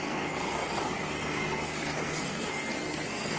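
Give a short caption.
Borewell drilling rig at work: its engine, air compressor and percussive drilling make a loud, steady machine din.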